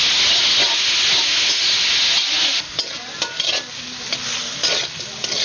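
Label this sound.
frying food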